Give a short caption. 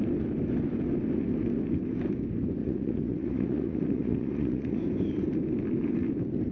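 Steady wind rush on the microphone of a camera mounted on a road bike ridden at speed.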